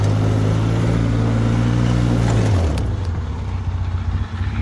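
ATV engine running steadily at a constant speed, then dropping to a lower idle about halfway through.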